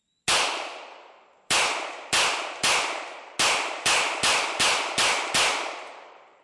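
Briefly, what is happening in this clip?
9 mm Sig Sauer semi-automatic pistol firing ten shots. There is a single shot.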